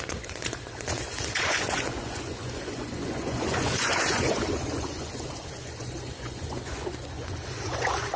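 River water sloshing and splashing, with louder splashy swells about one and a half and three and a half seconds in and a smaller one near the end.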